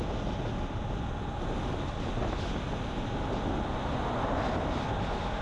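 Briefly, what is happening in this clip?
A car driving at road speed: a steady rumble of tyres, engine and wind, with a faint steady whine above it.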